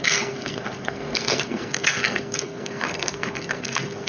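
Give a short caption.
Several people crunching and biting into crisp, hollow fried pani puri shells dipped in spiced water, eating fast. The crunches come irregularly, one after another, over a faint steady hum.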